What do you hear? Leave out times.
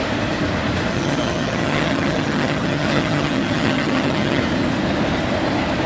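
Intermodal freight train cars passing at speed, a steady, loud rumble of steel wheels on the rails.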